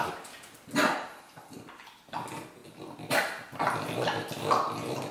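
French bulldog eating from a pup cup held in the hand: a series of about six short, noisy mouth and nose sounds.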